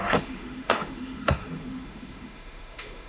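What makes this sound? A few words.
clicks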